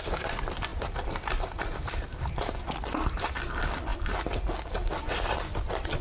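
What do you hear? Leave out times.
Close-up eating sounds of spicy malatang with noodles: chewing with many small clicks, and slurps of noodles.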